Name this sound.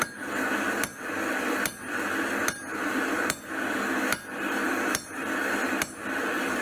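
hammer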